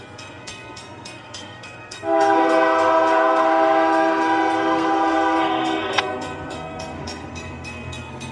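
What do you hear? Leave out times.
Union Pacific diesel locomotives sounding a multi-note air horn.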